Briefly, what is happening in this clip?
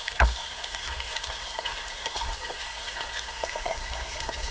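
Underwater sound picked up by a camera mounted on a speargun: a steady crackle of reef noise, broken by a few sharp knocks.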